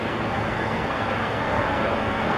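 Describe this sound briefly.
Helicopter flying by overhead: a steady engine and rotor drone that slowly grows louder.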